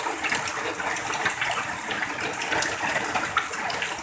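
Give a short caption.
Steady heavy rain on a tin roof, with runoff pouring off the roof edge in a stream and splashing.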